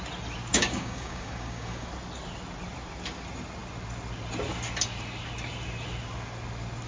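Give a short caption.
Scattered sharp knocks and clanks as a game hoist and its rigging are worked by hand to lift an outboard motor.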